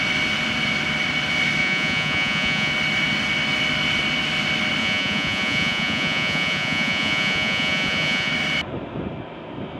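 Jet engine running steadily on the flight line: an even, loud whine with two high steady tones over a rushing noise. Near the end it cuts off suddenly, and a much quieter, more distant aircraft rumble follows.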